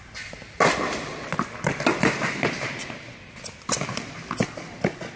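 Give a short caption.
Tennis rally on an indoor hard court.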